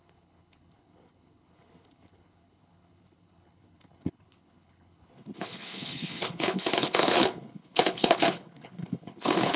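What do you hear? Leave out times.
A cordless drill runs in short bursts.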